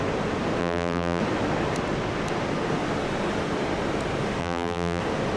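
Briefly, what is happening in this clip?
A Toyota 4x4 driving slowly over a rough gravel track, heard from inside the cabin: a steady rush of noise over the engine's low hum.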